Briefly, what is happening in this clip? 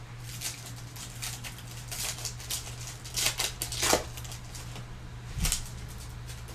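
Foil trading-card pack being torn open and handled: a string of short, irregular crinkles and crackles from the wrapper, over a steady low electrical hum.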